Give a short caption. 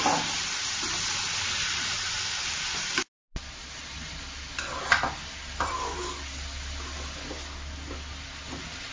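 Chopped bitter gourd sizzling as it fries in a metal kadai, with a perforated metal spatula scraping and clinking against the pan as it is stirred.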